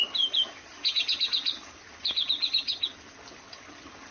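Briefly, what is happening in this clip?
White-rumped shama (murai batu) singing.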